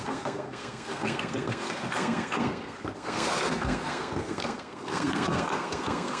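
Cardboard box being torn open by hand: irregular scraping, tearing and rustling of cardboard with scattered knocks, and a dull thump about three and a half seconds in.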